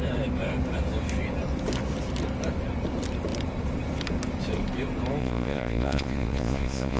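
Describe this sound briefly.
Coach bus heard from inside the passenger cabin while driving.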